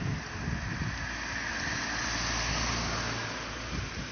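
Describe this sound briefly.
Road noise mixed with wind on the microphone.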